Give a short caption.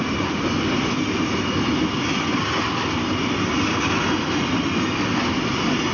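A long train of ore hopper wagons rolling past, with a steady rumble and clatter of steel wheels on the rails.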